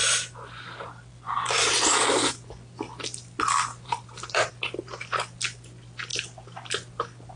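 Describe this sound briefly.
Close-miked mukbang eating sounds.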